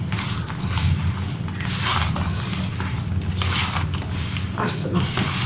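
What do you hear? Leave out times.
A hand squeezing and mixing mashed boiled potato with maida flour in a stainless steel bowl: irregular soft rubbing and squishing strokes.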